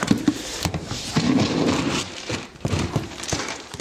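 Irregular rustling, knocks and crackles of things being handled, with a handheld camera being moved about.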